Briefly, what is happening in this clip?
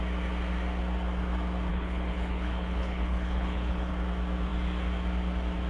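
Steady electrical mains hum and hiss on a nest camera's live-stream audio: a low drone with a stack of steady tones above it, unchanging throughout.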